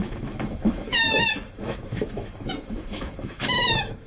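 Rubber squeaky toy tyre squeaked twice, each a high wavering squeak about half a second long, about a second in and again near the end, with scuffling of a puppy's paws on carpet between.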